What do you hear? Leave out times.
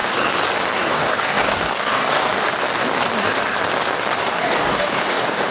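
Steady heavy rain from a sudden shower falling on a camping tent.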